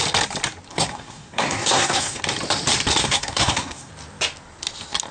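Irregular clicks, knocks and rustling: handling noise from a camcorder being carried and set in a new position, with clothing brushing against it.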